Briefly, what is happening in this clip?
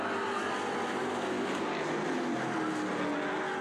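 Several street stock race cars' engines running hard as the pack races past on the dirt oval.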